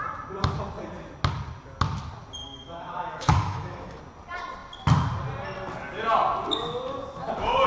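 Volleyball rally in an echoing gym: about six sharp slaps of hands and arms on the ball and the ball striking the wooden floor, with short high squeaks of shoes on the court and players calling out in the second half.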